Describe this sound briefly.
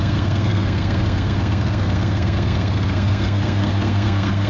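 Car engine with its exhaust cut off, running flat out at wide-open throttle on vegetable oil in place of engine oil, a loud, steady racket.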